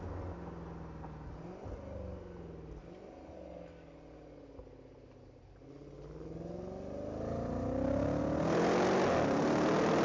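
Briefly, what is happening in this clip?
Exhaust of a Range Rover Velar SVAutobiography's supercharged 5.0-litre V8, heard at the tailpipes while the car is driven. It accelerates in several pulls, the pitch climbing and dropping back at each gear change.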